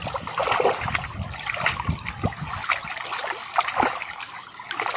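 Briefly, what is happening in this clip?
Shallow water splashing and trickling as hands scoop mud and bail water out of a muddy, mud-banked ditch to get at the fish.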